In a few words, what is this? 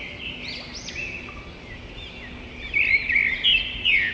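birds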